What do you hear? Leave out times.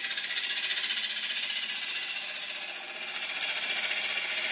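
Bowl gouge taking a pull cut on the outside of a wooden bowl blank spinning on a lathe. It makes a loud, fast, even chatter as it trues up the freshly remounted blank.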